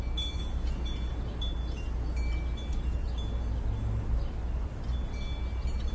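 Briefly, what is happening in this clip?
Chimes tinkling: short, high ringing notes of different pitches sounding irregularly, over a steady low rumble.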